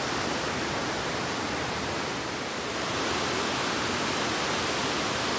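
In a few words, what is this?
waterfall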